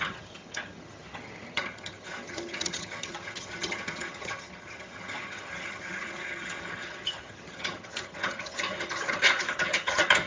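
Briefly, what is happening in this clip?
Hand ratchet wrench clicking as the steering knuckle's bearing cap bolts are run down snug, with metal clinks of tool and bolts.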